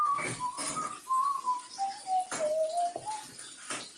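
Someone whistling a slow tune that steps downward in pitch, with the soft knocks and scrapes of a spatula stirring in a large ceramic mixing bowl.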